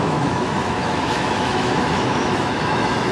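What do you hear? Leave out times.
Autorack freight cars rolling past close by: a steady rumble and rattle of steel wheels on rail.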